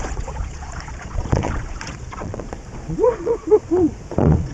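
A bass being fought and landed beside a kayak: scattered splashing and knocks against the hull. A quick run of four short pitched calls comes about three seconds in, and the loudest sound is a single sharp thump near the end.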